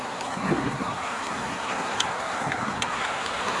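Footsteps on a paved path: a few light, irregular taps over a steady outdoor hiss.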